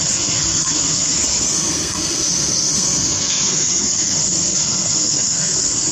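Steady outdoor ambience of insects: a continuous high hiss with a few faint short chirps and light clicks.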